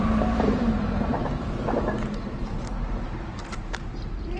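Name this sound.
cat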